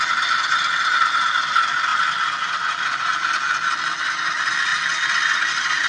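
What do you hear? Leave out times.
Diesel locomotive engine sound from an ESU LokSound 5 Nano DCC sound decoder, played through the tiny speaker inside an N scale Conrail Dash 8-40C model: a steady, thin, rattly running sound.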